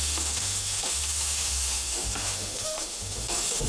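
Ginger and scallions sizzling in hot oil in a stainless steel frying pan, stirred with a spatula that knocks and scrapes against the pan several times. The aromatics are being sautéed until fragrant.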